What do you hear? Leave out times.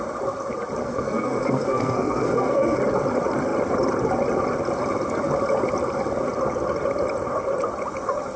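Muffled underwater sound of scuba breathing: a steady bubbling hiss from regulators and exhaled bubbles.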